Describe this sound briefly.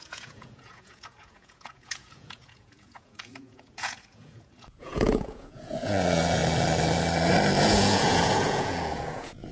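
Giant panda chewing and biting through bamboo stalks: a run of crisp cracks and crunches.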